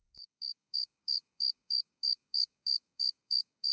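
Cricket chirping, used as the comic 'crickets' cue for an awkward silence: short high chirps repeating evenly about three times a second.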